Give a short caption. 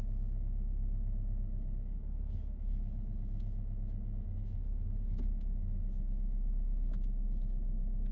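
Car engine running at low revs, heard from inside the cabin as the car reverses slowly: a steady low rumble with a few faint clicks.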